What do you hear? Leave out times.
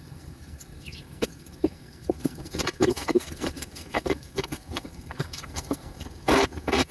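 Cedar boards and clamps handled during a glue-up: scattered light knocks and clicks.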